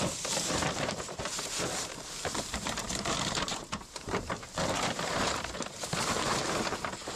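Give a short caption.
Black plastic trash bags rustling and crinkling as they are handled and dug through, with scattered knocks and clatters of items shifting.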